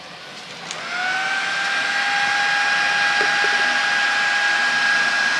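A faint click about a second in, then a 1200 W server power supply's fan spins up into a steady high-pitched whine over a rush of air as the mining rig powers on.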